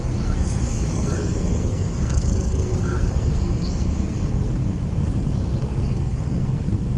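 A domestic cat purring as it is stroked, a steady low rumble, with a few faint short chirps above it.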